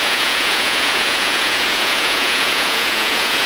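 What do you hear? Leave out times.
A steady, even rushing hiss with no rhythm or pitch.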